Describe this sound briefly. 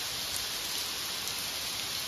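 Steady rain falling, a continuous hiss with scattered drop ticks.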